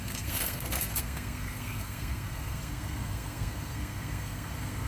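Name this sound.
fishing hooks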